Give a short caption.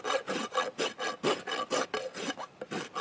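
Hoof rasp filing a horse's hoof during a barefoot trim. A few light scrapes come first.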